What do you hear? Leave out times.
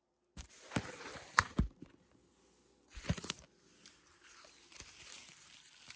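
Handling noise from a phone camera being picked up, carried and set back down.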